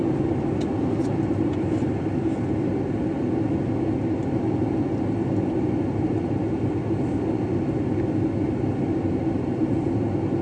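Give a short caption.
Steady low rumble heard inside a stopped car: its engine idling and traffic passing on the road in front.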